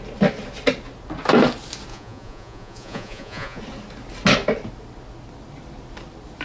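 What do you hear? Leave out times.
Handling a mushroom table lamp and its cardboard box and paper packaging: scattered knocks and taps as the shade and parts are picked up and set down on the desk.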